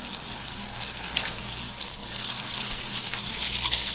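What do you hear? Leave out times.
Kitchen tap running steadily into a stainless-steel bowl while raw crabs are scrubbed with a brush under the stream, with small clicks of shell and brush.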